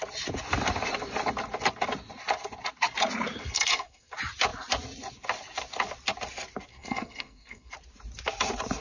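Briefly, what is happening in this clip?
Small hand nut driver turning tiny bolts out of a plastic transfer case selector switch: scattered light clicks, ticks and short scrapes of metal on plastic.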